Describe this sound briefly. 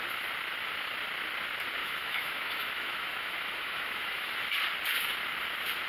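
Steady background hiss of room tone.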